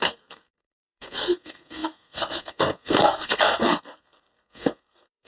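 Plastic bag rustling and crinkling in a few short bursts as it is handled, the shredded cabbage inside shifting, with a couple of light clicks.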